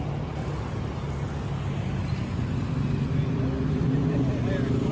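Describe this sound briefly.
City street traffic: cars and motorbikes passing on a multi-lane road, the rumble rising and falling as each goes by, with indistinct voices of passers-by.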